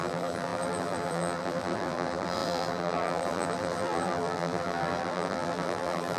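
Steady, even din of a busy exhibition hall, a dense rumbling noise with no distinct knocks or events.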